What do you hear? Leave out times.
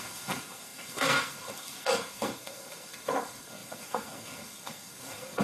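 Wooden picture frame tapping and scraping against the wall as it is straightened on its hook: a handful of light knocks.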